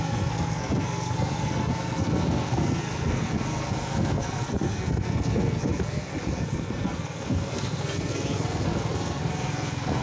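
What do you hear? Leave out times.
A 70cc single-cylinder four-stroke motorcycle engine running steadily while the bike is ridden.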